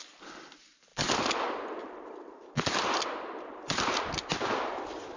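Shotgun fired four times at a wild boar: sharp shots at uneven intervals starting about a second in, each trailing off in a long echo.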